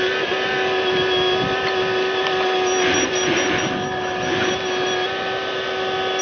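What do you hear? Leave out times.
A Cat 304E mini excavator's diesel engine runs steadily at working speed with a whine from its hydraulics as it digs and dumps dirt. There are a few faint knocks from the bucket.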